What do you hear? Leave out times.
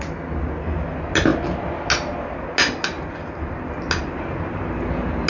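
Metal spoon clinking against glass as sauce is spread over the cabbage rolls in the baking dish: about eight short, sharp clinks at uneven intervals.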